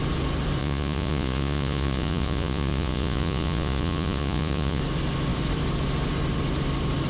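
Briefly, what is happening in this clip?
Helicopter engine and rotors running with a steady drone and a strong low hum.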